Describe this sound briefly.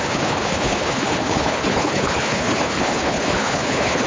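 Clear, shallow mountain stream rushing steadily over stones and small cascades.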